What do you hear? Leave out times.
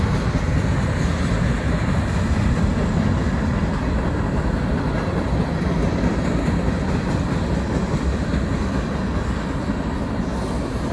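Freight train cars, mostly tank cars and covered hoppers, rolling steadily past: a continuous low rumble of steel wheels on the rails.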